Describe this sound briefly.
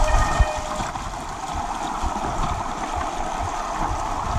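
Mountain bike riding downhill over wet mud and loose gravel: a steady wash of tyre noise with irregular low thumps from the rough track and wind buffeting the camera microphone.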